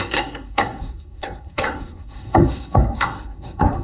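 Irregular metal clicks and knocks from a 17 mm wrench tightening the nut behind the change-gear train of a Grizzly G0602 metal lathe, as the gear quadrant is set in position. The sharpest knocks come in the second half.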